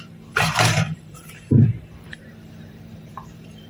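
Crisp deep-fried puri shell cracking as it is broken open by hand: a few sharp crunches in the first second, then a single dull thump.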